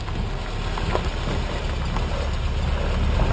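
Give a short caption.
Small pickup truck driving slowly up a dirt road, its low engine rumble growing steadily louder as it approaches.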